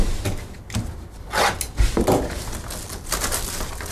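Card box and packaging being handled on a table: a sharp knock at the start, then scattered light taps and clicks.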